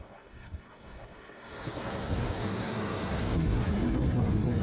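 Surf washing up over a pebble and gravel beach: quiet lapping of shallow water, then a loud, steady rush as a wave breaks and surges in about a second in.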